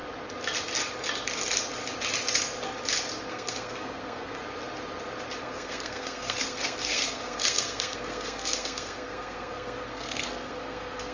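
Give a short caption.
Kitchen scissors snipping cabbage leaves, a string of short, irregular cuts, over a steady faint hum.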